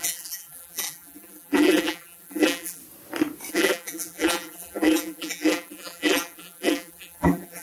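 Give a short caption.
Dry chalk being bitten and chewed close to the microphone.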